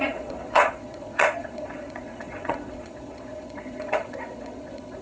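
Two sharp hand claps about two-thirds of a second apart, then a couple of fainter taps, during a bout of laughter.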